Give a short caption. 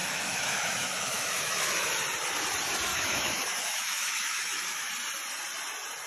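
Jetpack's small jet engines running with a loud, steady rushing noise during a low hover flight.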